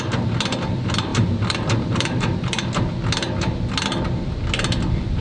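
Socket ratchet wrench clicking in quick runs as its handle is swung back and forth, tightening a bolt through a steel cart frame.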